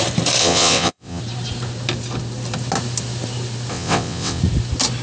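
Brief rustling of plastic wrapping around new clutch parts, then a few light metallic clicks and knocks as a Suzuki Ertiga's clutch pressure plate is positioned against the flywheel, the sharpest about three and five seconds in, over a steady low hum.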